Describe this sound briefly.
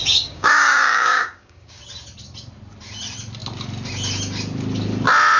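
Crow cawing loudly.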